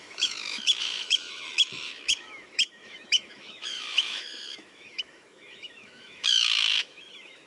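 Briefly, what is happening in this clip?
Common tern colony calling: many overlapping harsh calls and short sharp notes from adults and chicks.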